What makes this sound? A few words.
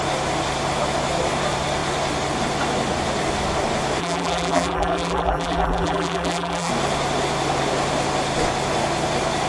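steam locomotive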